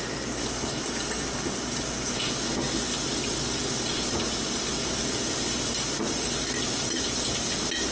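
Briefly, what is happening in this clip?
Eggs frying in butter in a thin, lidded stainless steel pan over a Coleman Dual Fuel 533 camp stove: a steady, quiet sizzle and hiss, with a few scattered light clicks. The heat is too high for the thin pan.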